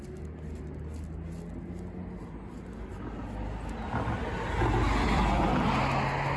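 A motor vehicle passing by: a low engine hum and rushing road noise grow louder, peaking about five and a half seconds in, then ease off slightly.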